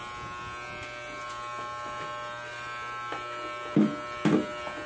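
Corded electric hair clippers with a comb guard running with a steady buzz. About three and a half seconds in come two loud knocks, half a second apart.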